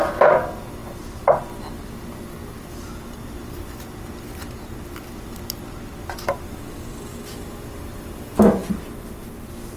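Wooden cutting board and kitchen knife knocking against a flat-top griddle: two sharp knocks at the start, another a second later, a couple of faint clicks midway and one more loud knock near the end.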